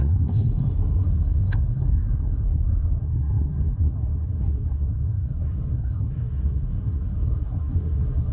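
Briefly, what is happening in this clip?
Steady low rumble of a car driving, heard from inside the cabin: road and engine noise with no change in pace.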